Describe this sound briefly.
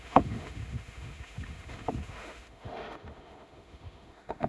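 Knife slicing eggplant into rounds on a wooden cutting board.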